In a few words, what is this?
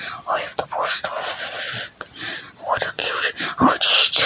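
whisper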